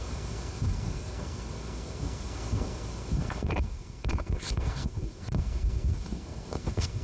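A low rumble of microphone noise, then from about halfway a run of irregular low thumps and sharper knocks, about two a second, as someone steps up to a wooden pulpit and handles its gooseneck microphone.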